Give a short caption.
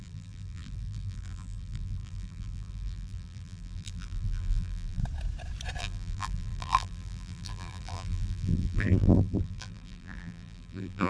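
Steady low rumble of wind on the microphone.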